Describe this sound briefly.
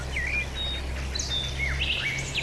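Several small birds chirping and trilling.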